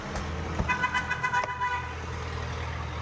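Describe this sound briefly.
A heavy cleaver chopping and trimming a young coconut's husk against a wooden board.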